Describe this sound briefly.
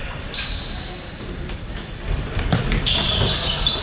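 Futsal play on a wooden indoor court: the ball being kicked and bouncing off the floor, shoes squeaking, and players calling out, all echoing in a large hall.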